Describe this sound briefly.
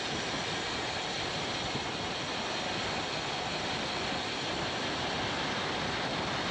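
Wind rushing over an action camera's microphone on a road bike moving at speed.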